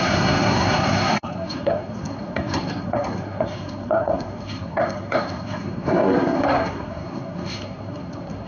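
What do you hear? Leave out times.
A spoon scraping and knocking against a stainless steel pot as stewed cabbage is spooned out into a glass bowl: a run of irregular clinks, taps and scrapes.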